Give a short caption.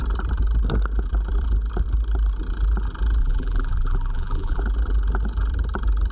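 Bicycle riding over a rough dirt and gravel track, heard through a bike-mounted camera: a loud, constant rumble with wind on the microphone and frequent clatters and knocks as the bike jolts over stones.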